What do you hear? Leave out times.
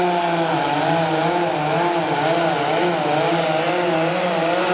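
Minneapolis-Moline pro stock pulling tractor's turbocharged diesel engine running at full power while pulling the sled.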